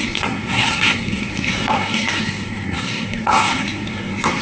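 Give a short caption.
Spoon stirring chicken strips through a wet egg-and-flour batter in a stainless steel bowl: a soft wet scraping, broken by about six sharp clinks of the spoon against the bowl.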